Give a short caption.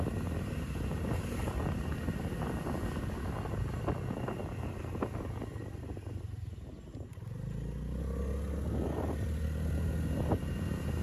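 Motorcycle engine running, heard from on the bike while riding a city street.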